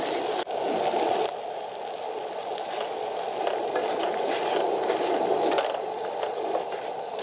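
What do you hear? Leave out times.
A creamy cheese sauce bubbling and sizzling in a skillet while it is stirred with a slotted spoon, with a few light scrapes of the spoon.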